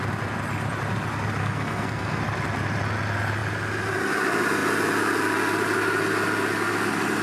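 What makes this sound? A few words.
4x4 engine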